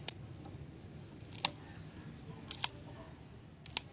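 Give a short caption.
Fresh green chillies being snapped into pieces by hand.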